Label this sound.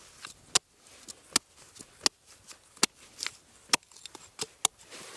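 hatchet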